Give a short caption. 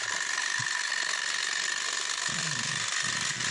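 Battery-powered toy train motors whirring and gears rattling as two motorised toy engines push against each other on plastic track.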